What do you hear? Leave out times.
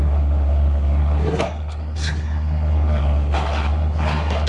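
Gehl CTL 60 compact track loader's diesel engine running steadily under load while it pushes and carries a tree root ball.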